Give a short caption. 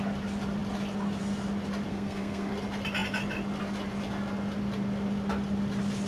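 Steady low electrical hum with a few faint clicks, and no programme sound from the CRT television although its volume is turned up: the set's audio has failed.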